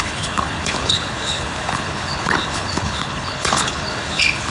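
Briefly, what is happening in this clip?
A tennis rally.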